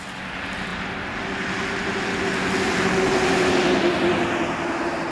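A car driving past on the road, its tyre and engine noise swelling to a peak about three and a half seconds in and then fading away.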